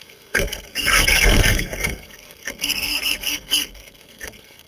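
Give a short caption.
Electric motor and drivetrain of a Traxxas Slash RC short-course truck whining in three short bursts, the pitch wavering as the throttle is blipped.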